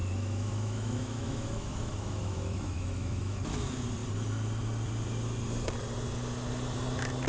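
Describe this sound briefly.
Kawasaki Concours ZG1000's inline-four engine accelerating.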